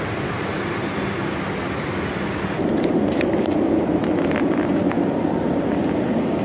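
Steady cabin noise of a Boeing 767 airliner in cruise flight, a mix of engine and airflow noise. About two and a half seconds in it turns deeper and a little louder, with a few light clicks.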